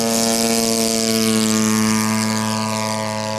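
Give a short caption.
Large radio-controlled AT-6 Texan scale model airplane's engine and propeller.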